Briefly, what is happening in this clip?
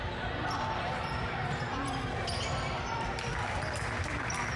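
A basketball bouncing on a hardwood gym floor during play, with the voices of players and spectators in a large indoor hall. A few short high squeaks come at intervals.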